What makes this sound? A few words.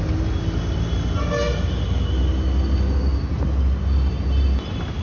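traffic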